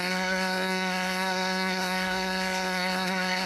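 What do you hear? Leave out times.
Automatic MIG welding arc on a hydraulic cylinder piston rod, buzzing steadily and evenly as the CNC welder runs a circular seam.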